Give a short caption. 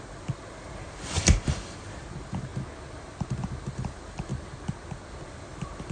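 Stylus tapping and scratching on a tablet screen during handwriting: a run of soft, irregular low taps.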